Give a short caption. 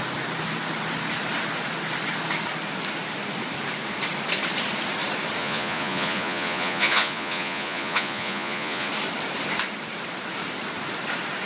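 Hail and rain beating on a sheet-metal roof: a steady hiss of rain with many scattered, sharp pings and clicks as hailstones strike the metal.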